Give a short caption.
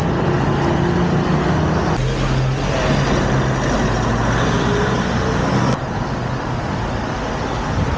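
Town street traffic: vehicle engines running and passing, with a steady low engine hum.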